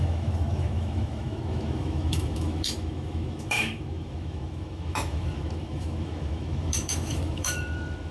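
Wire mesh strainer clinking and knocking against a wok and a ceramic bowl while blanched mussels are lifted out and tipped into the bowl: about seven sharp clinks, the loudest about four seconds in, over a steady low hum.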